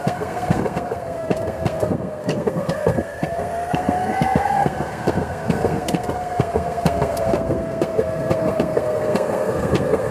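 Dual 6355 brushless motors of a DIY electric longboard whining under power, over the rumble of the wheels on a concrete sidewalk with frequent ticks from the pavement joints. Near the end the whine glides down in pitch as the board slows.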